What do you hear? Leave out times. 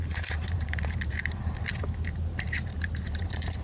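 Plastic fidget cube being fidgeted with.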